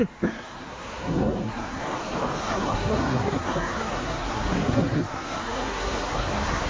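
High-pressure wash wand spraying a steady jet of water onto a motorcycle: a loud continuous hiss of spray that starts about a second in.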